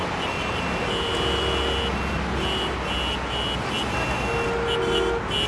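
Street traffic: a low engine rumble with car horns honking on and off in several blasts of different lengths.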